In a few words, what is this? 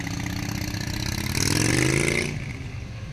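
motorcycle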